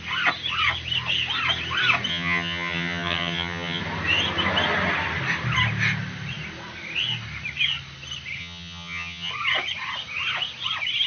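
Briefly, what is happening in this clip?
A brood of three-week-old Muscovy ducklings peeping continuously, with many short, high chirps overlapping, over a steady low hum.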